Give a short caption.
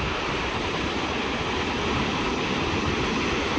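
Ocean surf breaking and washing up the shore, a continuous roar of foaming water that swells and eases as the waves come in, with wind buffeting the microphone.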